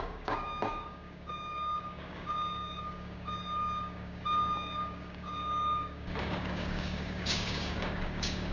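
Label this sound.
scissor lift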